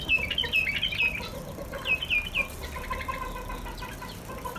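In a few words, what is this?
bulbul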